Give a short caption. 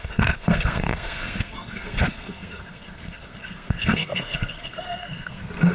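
Choppy lake water slapping and sloshing against the side of a small boat.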